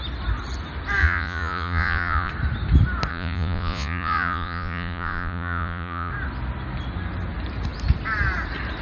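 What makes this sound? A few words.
crow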